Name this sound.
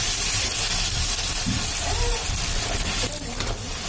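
deep frying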